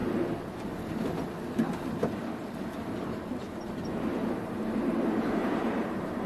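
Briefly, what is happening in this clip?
Volvo FH12 500 truck's 12-litre straight-six diesel running on the move, heard from inside the cab as a steady rumble.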